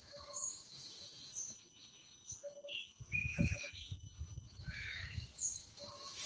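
Birds calling in the background: scattered short calls and chirps at several different pitches, with a low rumble about halfway through.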